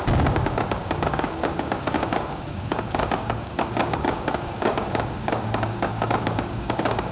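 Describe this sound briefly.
Aerial fireworks bursting in quick succession: a dense stream of crackling and popping.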